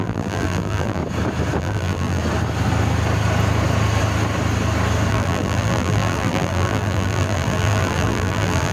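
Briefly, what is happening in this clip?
Engine and road noise from inside the cab of a moving vehicle: a steady low hum under a constant rush of noise.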